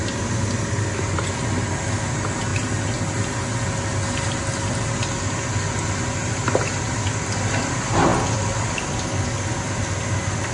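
Chicken wings frying in hot mustard oil in a pan, a steady sizzle. Steel tongs click against the pan about six and a half seconds in, with a short scrape a second later.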